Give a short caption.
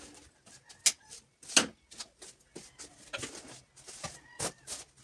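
Clothes hangers clicking and knocking against the wardrobe rail while garments rustle as they are moved and lifted off.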